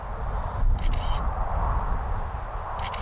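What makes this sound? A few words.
camera shutter sound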